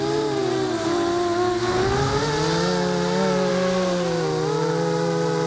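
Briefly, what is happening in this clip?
The four ZMR 1804 2400KV brushless motors and propellers of a 250-size FPV racing quadcopter buzzing in flight, the pitch wavering up and down with the throttle.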